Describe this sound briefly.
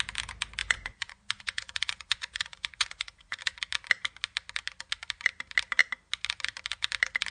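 Fast, continuous typing on a Helix Lab AARU 65, a gasket-mounted keyboard with an aluminium plate and 45 g switches in nylon housings with nylon stems.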